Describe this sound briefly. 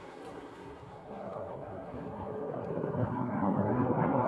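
Jet noise from Mirage-family fighters' turbojets at takeoff power.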